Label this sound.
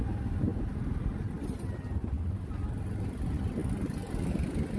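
motorbike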